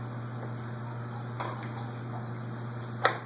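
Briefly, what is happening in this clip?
Plastic toy dishes and play-kitchen pieces knocking and clattering as a child handles them: a scatter of light knocks, two of them sharper, over a steady low hum.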